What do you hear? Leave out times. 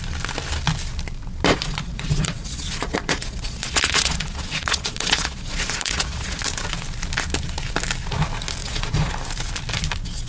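Blocks of gym chalk (magnesium carbonate) being broken and crumbled by hand: continuous soft crunching and crumbling, with a few sharp snaps as pieces break apart.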